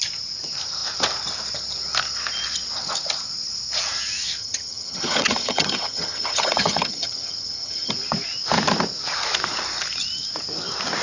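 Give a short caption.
Insects chirping in a steady, high, unbroken drone, with scattered sharp clicks and short rustles of gear being handled close by.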